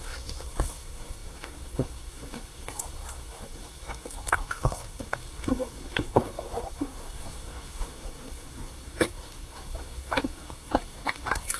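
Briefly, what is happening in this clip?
Close-miked biting and chewing of madeleines: a run of short sharp clicks from bites and chews.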